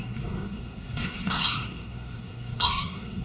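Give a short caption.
Young kittens meowing.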